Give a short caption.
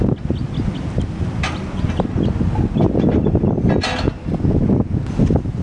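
Gusty wind buffeting the microphone: a loud, uneven rumble that rises and falls.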